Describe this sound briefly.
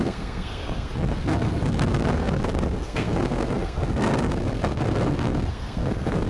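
Wind buffeting the microphone: a loud, uneven rumble that rises and falls in gusts.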